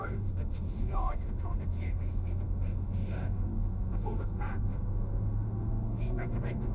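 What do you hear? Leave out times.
Steady low drone of a Mk7 Volkswagen Golf R's turbocharged four-cylinder engine and road noise, heard inside the cabin while driving, under a man's talking.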